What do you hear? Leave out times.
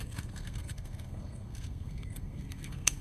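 Scattered sharp clicks and taps of a small plastic toy garbage truck being handled, its hinged parts snapped open and shut.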